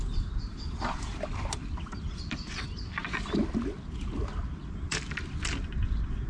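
Outdoor ambience at the water's edge: a steady low rumble with scattered sharp clicks and taps, the loudest a little after five seconds in.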